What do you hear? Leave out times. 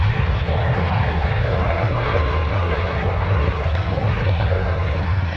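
Cessna Citation XLS business jet on its takeoff roll, its two Pratt & Whitney Canada PW545B turbofans running at takeoff power, a loud, steady jet noise as it accelerates down the runway toward lift-off.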